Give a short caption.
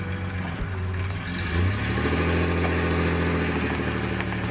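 Pickup truck engine pulling slowly in low gear while dragging a heavy log over gravel, its low note rising and falling as it creeps off. Crunching and scraping from the gravel under the log and tyres runs with it, and both fade as the truck moves away.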